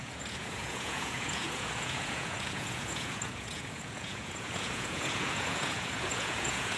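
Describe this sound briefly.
Steady rushing noise of wind and small waves washing up on the sandy shore, with a low rumble of wind on the microphone.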